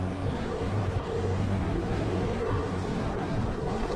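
Outboard motor of a small boat running at a steady pitch, a constant drone.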